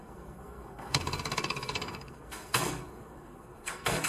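A computer keyboard being mashed by a Shiba Inu's paws: a fast run of clattering taps lasting about a second, then a few separate clacks.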